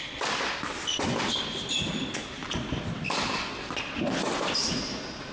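Tennis rally on an indoor hard court: sharp pops of racket strings hitting the ball and the ball bouncing, about one every half-second to second, with short high squeaks of sneakers on the court surface, echoing in the hall.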